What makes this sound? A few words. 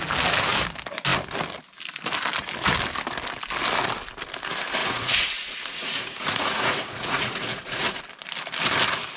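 rustling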